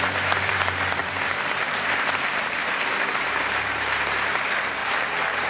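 Large audience applauding in a big concert hall, a dense, steady wash of clapping.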